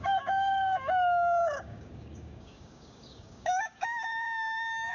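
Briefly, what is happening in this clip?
Roosters crowing.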